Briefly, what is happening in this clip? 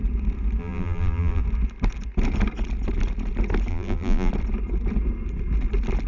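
Mountain bike ridden fast over a dirt and gravel trail: a steady low rumble of wind and tyres, with frequent knocks and rattles as the bike chatters over rough ground.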